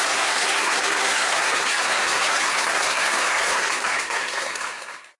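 Audience applauding with steady clapping that fades over the last second or so and cuts off about five seconds in.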